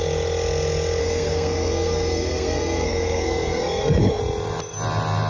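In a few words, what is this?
hum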